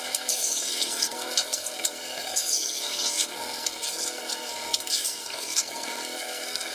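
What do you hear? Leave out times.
Steady hiss with scattered clicks and knocks as steel bar clamps are handled and set on a wooden cabinet door.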